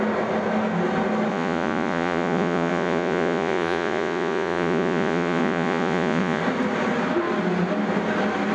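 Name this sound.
soundtrack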